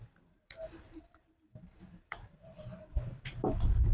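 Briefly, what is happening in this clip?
Shallots being peeled and cut by hand against a fixed upright blade (aruvamanai): irregular small clicks and snips of the blade through the shallots, with light handling knocks.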